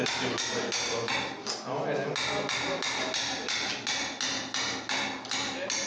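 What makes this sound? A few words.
hammer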